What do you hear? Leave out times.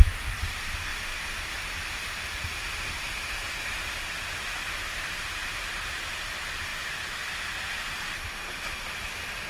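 Whitewater pouring down a steep rock slide on a creek at high flow: a steady, loud rush.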